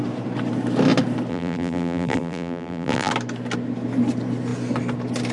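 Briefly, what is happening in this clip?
Plastic scooter body panels clicking and knocking as the cracked front cowl is pried off its clips.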